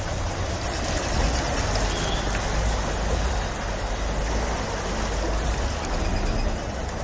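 Steady rushing noise of floodwater flowing down a street, with a constant low rumble underneath.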